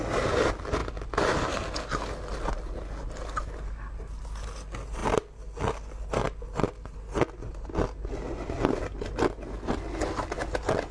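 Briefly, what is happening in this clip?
Hard crushed ice crunching and crackling as it is bitten, and chipped and scraped in a plastic tub with a thin metal tool: a dense, irregular run of sharp crackles and clicks.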